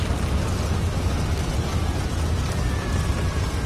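Steady low rumble with a light hiss: outdoor background noise, with no distinct events.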